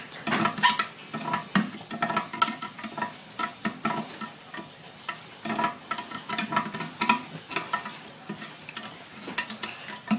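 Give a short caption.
Water being stirred in a small Sea-Monkeys tank to dissolve the water-purifier powder. The stirrer gives a steady run of quick, irregular clicks and taps throughout.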